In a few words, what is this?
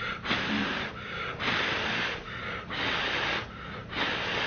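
noodle slurping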